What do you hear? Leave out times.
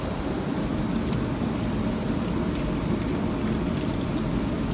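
Steady rushing hum of restaurant kitchen equipment, with a few faint clicks over it.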